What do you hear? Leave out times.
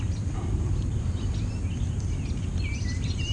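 Steady low outdoor background rumble.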